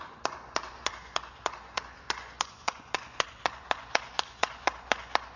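One person clapping steadily, about three claps a second at first, the pace quickening slightly toward four a second by the end.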